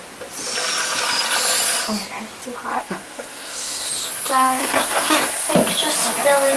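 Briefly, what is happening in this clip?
Water running from a kitchen faucet into a plastic cup held under the stream to rinse it.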